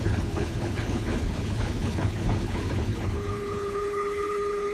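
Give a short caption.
Steam locomotive whistle heard from inside the cab, over a steady hiss of steam.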